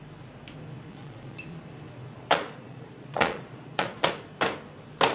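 Metal springform cake pan full of batter being tapped down to settle the batter and release trapped air bubbles: six sharp knocks, starting about two and a half seconds in and coming irregularly, roughly two a second.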